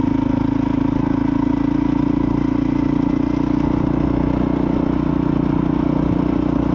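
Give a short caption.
Motorcycle engine running at a steady pitch under way.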